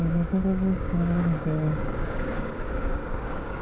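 Motorcycle engine running at a steady pitch, breaking off several times in the first two seconds, then giving way to wind and road rumble.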